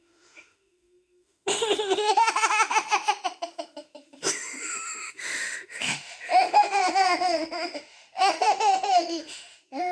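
A toddler laughing in repeated high-pitched bursts, starting about one and a half seconds in.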